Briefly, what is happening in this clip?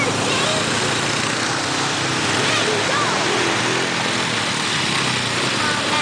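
ATV engine running steadily as the quad is ridden through mud. Short voices call out over it.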